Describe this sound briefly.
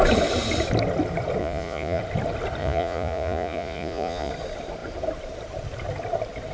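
Scuba diver breathing through a regulator underwater.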